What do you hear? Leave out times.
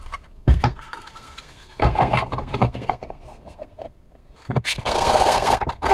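A 3D-printed PLA bucket part being rubbed by hand on a sheet of sandpaper. Scratchy sanding comes in irregular bursts.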